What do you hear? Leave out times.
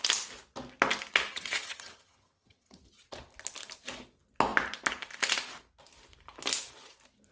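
Crunchy slime being squeezed, stretched and folded by hand, giving a crackling crunch with each squeeze.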